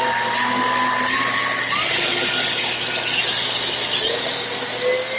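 Makita XPS01 36V brushless cordless track saw running free with its blade spinning, unplunged, as the variable-speed dial is turned up. Its motor whine steps up in pitch about one and a half seconds in and climbs again near the end.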